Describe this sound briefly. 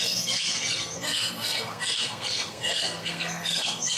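A long-tailed macaque biting and chewing kernels off a raw corn cob.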